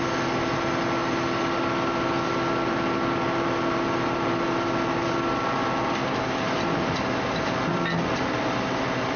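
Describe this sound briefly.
Hydraulic power pack running steadily to drive a hydraulic H-beam pile extractor, a loud machine drone with a steady whine.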